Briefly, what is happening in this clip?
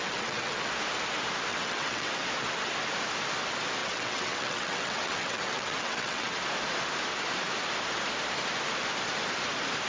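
Heavy rain falling steadily: an even, unbroken hiss with faint scattered drop ticks.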